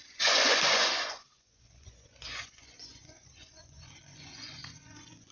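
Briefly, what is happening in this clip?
A weighted cast net landing on the river.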